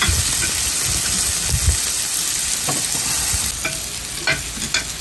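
Pork belly pieces sizzling on a round slotted grill plate, a steady hiss, with a few sharp clicks, the loudest two near the end.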